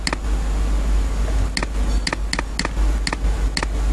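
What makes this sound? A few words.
computer mouse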